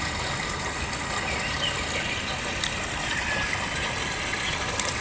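Small stream's water running: a steady, even rush.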